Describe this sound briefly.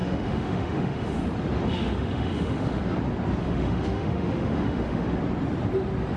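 Container freight train's wagons rolling past below, a steady rumble of wheels on rail with a few faint high wheel squeals.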